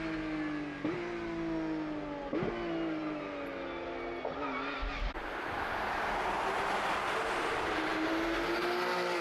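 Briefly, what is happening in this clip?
Porsche 911 GT3 Cup (Type 992) race cars' naturally aspirated flat-six engines at full throttle.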